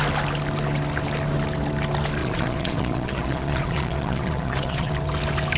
Costabela, Rijeka, sea-boat
Sea, boat approaching ..
recording setup: M/S (Sony stereo condenser via Sony MD @ 44100KHz 16Bit
Rijeka, Croatia, 22 April 2002